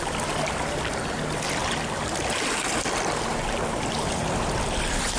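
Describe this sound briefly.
Small waves washing against the rocks of a jetty, with a steady rush of wind and surf noise. A few sharp clicks come in the latter part.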